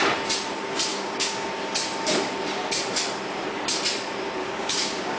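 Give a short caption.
Factory machinery running.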